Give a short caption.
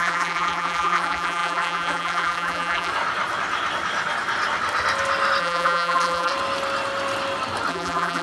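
Tinplate Standard Gauge toy trains running on metal three-rail track: a steady rattling rumble of wheels and motors over the rails.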